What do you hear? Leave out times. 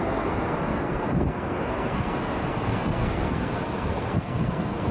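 Ocean surf breaking and washing up the beach, a steady rush, with wind buffeting the microphone in low rumbles and a few brief thumps.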